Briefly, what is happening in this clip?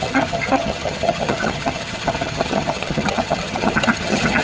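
Domestic ducks calling while feeding.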